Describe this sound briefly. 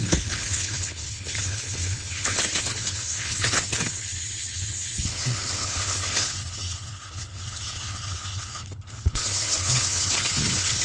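Battery-powered Thomas & Friends toy train engines straining against each other on plastic track, their small motors and gearboxes whirring while the plastic gears click and grind as the wheels slip.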